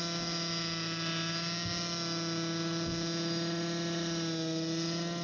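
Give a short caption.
Vintage radio-controlled model helicopter running steadily as it hovers low over the grass.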